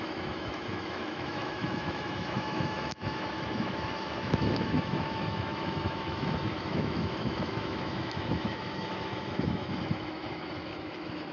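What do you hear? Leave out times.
Sur-Ron X electric dirt bike's motor whining steadily while riding.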